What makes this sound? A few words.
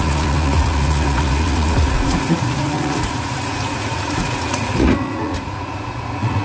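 cooking pan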